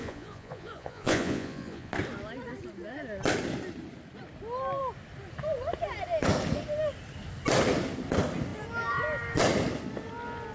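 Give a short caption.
Consumer fireworks going off overhead: about a dozen sharp bangs at irregular intervals, each a crack of a burst.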